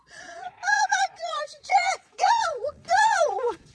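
A woman's high-pitched, wordless frightened squeals, about five short cries in a row that each rise and then fall away.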